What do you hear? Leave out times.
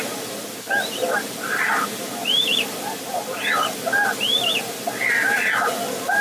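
Caspian terns and gulls calling repeatedly, harsh rasping calls mixed with short, high, arching cries, heard from a live stream played through computer speakers and picked up by the computer's microphone.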